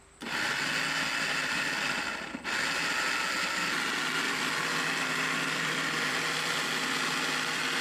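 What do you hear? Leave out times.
Electric mixer grinder grinding crumbled bread. After a few light handling clicks.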